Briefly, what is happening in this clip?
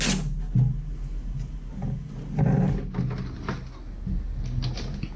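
Cordless drill run in short bursts to deburr freshly drilled holes in the sheet-metal case of a toaster oven, with metal knocks and handling sounds between the bursts.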